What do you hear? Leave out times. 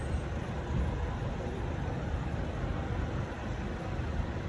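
Steady low rumble of road traffic and idling vehicles, even throughout with no train passing.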